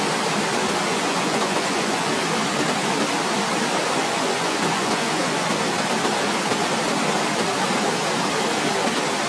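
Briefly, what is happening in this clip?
Waterfall: a steady, even rush of falling water that does not change.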